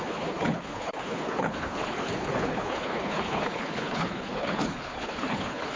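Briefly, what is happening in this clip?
Rushing whitewater of a shallow, rocky river rapid, loud and steady, with a few faint knocks.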